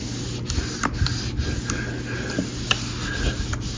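A Black+Decker clothes iron pressed and slid over heat-transfer paper: soft rubbing of the iron's soleplate on the paper, with a few faint ticks over a low steady hum.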